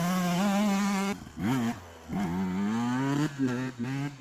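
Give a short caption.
KTM SX 125 single-cylinder two-stroke dirt bike engine revving hard and holding high.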